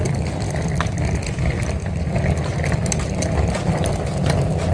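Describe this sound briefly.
Wind rumbling on the microphone of a camera carried along a street, steady throughout, with scattered faint clicks and crackles.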